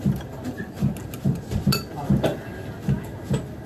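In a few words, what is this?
tableware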